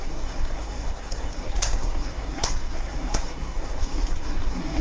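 Typing on a computer keyboard: irregular keystrokes, with a few sharper clacks in the middle.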